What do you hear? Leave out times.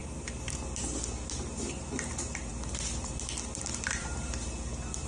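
Cumin seeds crackling in hot oil for a tadka: scattered sharp pops over a steady sizzle.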